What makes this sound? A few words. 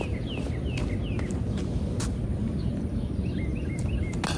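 bird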